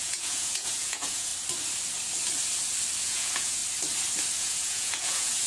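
Chicken pieces frying with a steady sizzle in a metal wok while a metal ladle stirs them, its edge scraping and clicking against the pan about seven times.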